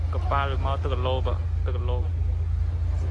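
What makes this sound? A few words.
boat engine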